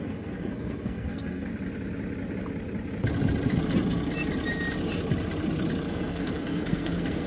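Massey Ferguson 240 tractor's three-cylinder diesel engine running hard under heavy load as it strains to drag a trolley stuck in deep mud, the front wheels lifting off the ground. It gets louder about two and a half seconds in, then holds steady.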